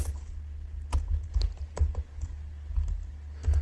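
Computer keyboard being typed on: a handful of separate, irregularly spaced keystrokes over a low steady hum.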